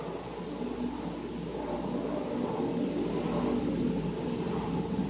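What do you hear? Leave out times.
A cricket chirping steadily.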